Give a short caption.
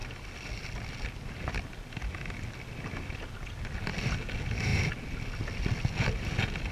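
Paddling a Selway Fisher Wren canoe.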